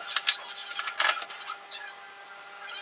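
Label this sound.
clicks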